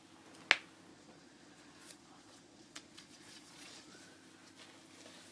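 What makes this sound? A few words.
trouser fastener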